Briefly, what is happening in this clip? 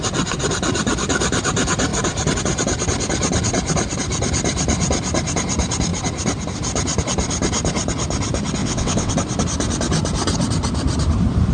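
Green coloured pencil shading on paper.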